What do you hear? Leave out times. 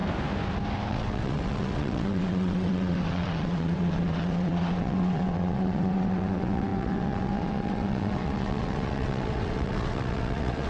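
750 Formula racing car's engine heard onboard under heavy wind rush.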